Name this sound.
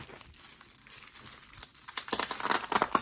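bubble wrap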